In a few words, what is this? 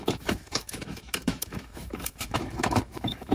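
hand tools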